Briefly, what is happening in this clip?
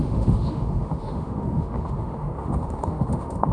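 Bicycle tyres crunching and rattling over a gravel road, mixed with wind rumbling on a helmet-mounted camera's microphone.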